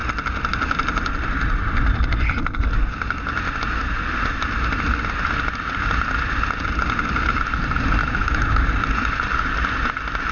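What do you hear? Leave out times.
Wind rushing over a head-mounted GoPro Hero 3 under an open parachute canopy.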